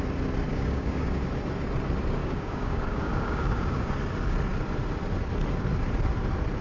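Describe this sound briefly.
TVS Apache RR 310's single-cylinder engine running steadily at cruising speed on the highway, mixed with wind and road noise.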